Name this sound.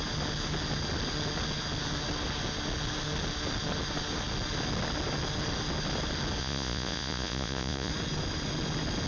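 hexacopter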